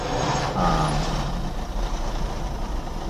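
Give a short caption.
A car driving at night: a steady low rumble of engine and road noise as heard inside the car.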